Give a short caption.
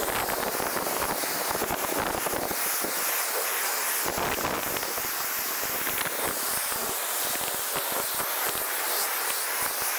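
Pressure-washer gun at a self-service car wash spraying a high-pressure jet onto a car's bodywork: a steady loud hiss with crackling spatter.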